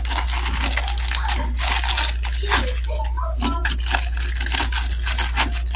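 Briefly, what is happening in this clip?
A plastic fork breaking into a sauce-covered fried buffalo fish fillet: irregular crunching and crackling of the crisp fried crust as the flesh is pulled apart, over a steady low hum.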